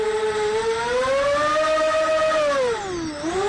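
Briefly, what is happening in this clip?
Mini FPV quadcopter's electric motors and propellers whining close to the onboard camera, the pitch wavering as it flies.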